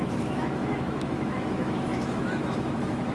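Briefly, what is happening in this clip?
Bus interior noise while driving: the diesel engine's steady drone with road and tyre noise.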